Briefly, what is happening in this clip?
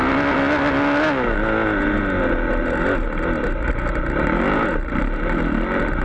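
Dirt bike engine revving up and dropping back over and over as the rider accelerates, shifts and slows around a motocross track, heard close up from on the bike.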